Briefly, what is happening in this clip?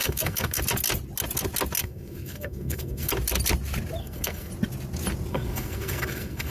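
Ratchet wrench clicking in quick runs as it is swung back and forth to tighten a brake caliper carrier bolt.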